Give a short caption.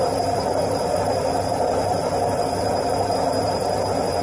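Front-loading washing machine on its spin cycle: a steady whirring hum from the spinning drum and motor, unchanging throughout.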